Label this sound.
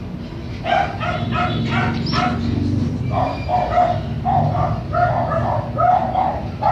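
dog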